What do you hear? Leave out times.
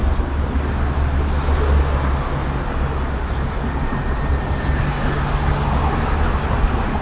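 Street traffic: a steady low engine hum and the noise of passing vehicles.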